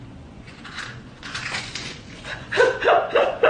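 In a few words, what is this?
laughter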